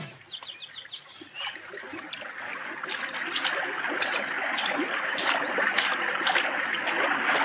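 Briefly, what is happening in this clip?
Shallow river water running steadily over rocks, with birds chirping briefly and often.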